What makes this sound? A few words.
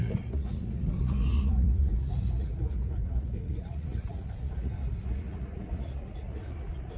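car interior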